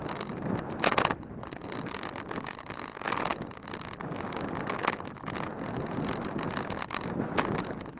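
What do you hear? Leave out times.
Wind buffeting the microphone on a bicycle ride at speed, a steady rushing noise with a few sharper gusts.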